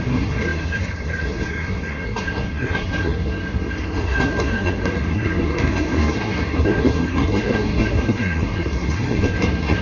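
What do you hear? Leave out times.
Freight cars of a passing CN freight train rolling by close at hand.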